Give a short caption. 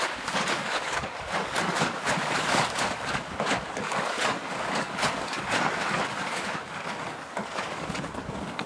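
Strong gusty wind with rain, a loud, even rushing noise broken by many short crackles as gusts and raindrops hit the microphone.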